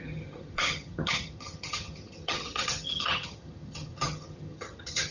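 Cooked king crab leg shell cracking and snapping as it is broken apart by hand: about a dozen sharp, irregular cracks starting about half a second in.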